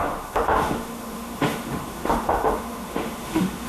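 Knuckles knocking on a door: a string of uneven knocks, some coming in quick groups of two or three.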